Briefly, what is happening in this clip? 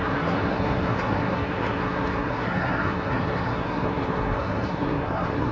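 Road traffic noise.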